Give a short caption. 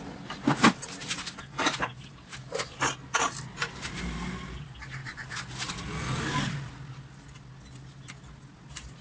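Handling noise from a black plastic blower housing and loose screws: scattered clicks, taps and small rattles.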